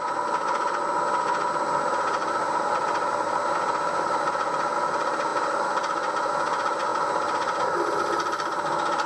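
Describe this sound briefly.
Milling machine spindle running steadily with a gear whine of several held tones, while the drill cuts into a cast iron cylinder cover.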